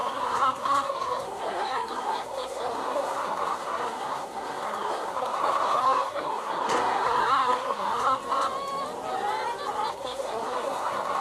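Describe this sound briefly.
A flock of free-range hens clucking and calling, many birds at once, without a break.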